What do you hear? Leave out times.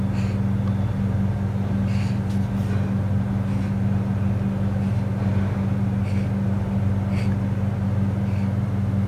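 A steady low hum.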